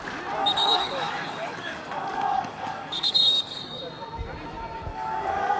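Football pitch-side ambience: faint, distant shouts of players and spectators over a steady background. Two short, high-pitched tones come about one and three seconds in, and a dull thud of a ball being struck comes about four and a half seconds in.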